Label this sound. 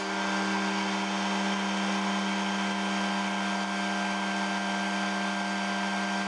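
edge trimmer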